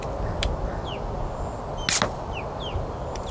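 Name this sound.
suppressed pistol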